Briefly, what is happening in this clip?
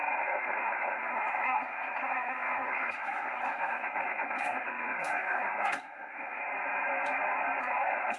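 Yaesu FT-847 receiving a single-sideband satellite downlink: a steady band of radio hiss from the LO-87 linear transponder, described as quite noisy, with a weak voice faintly heard in the noise.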